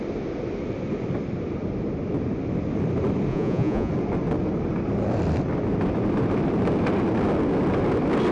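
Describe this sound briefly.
Loud, steady wind rushing over the microphone, mixed with the roar of a fast mountain river in rapids below.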